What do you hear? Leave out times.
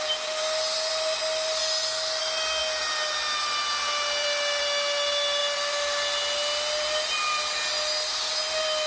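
Electric wood router running at high speed with a small carving bit cutting into wood: a steady high motor whine that wavers slightly in pitch and dips briefly now and then as the bit is guided through the cut.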